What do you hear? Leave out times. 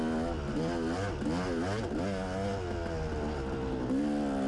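Dirt bike engine revving up and down with the throttle as it rides a rocky single track.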